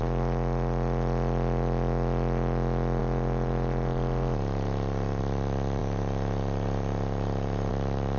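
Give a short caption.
Car-audio bass demo inside a truck cab.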